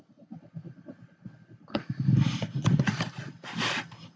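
Stylus scribbling rapidly on a tablet to shade in an answer bubble: a quick, irregular run of scratches and taps, busiest about halfway through.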